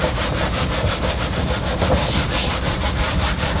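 Whiteboard eraser scrubbing back and forth across a whiteboard in a steady run of quick strokes.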